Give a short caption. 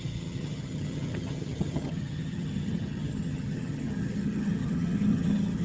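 Model trains running on their track: a steady low rumble of motors and wheels on the rails.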